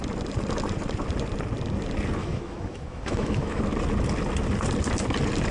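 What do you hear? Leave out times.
Mountain bike rolling along a dirt singletrack: steady tyre and trail noise that rises and falls with the terrain, with wind on the microphone.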